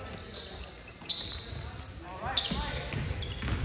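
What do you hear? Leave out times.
Basketball game sounds in an echoing gym: a basketball bouncing on the hardwood floor, sneakers squeaking and players shouting.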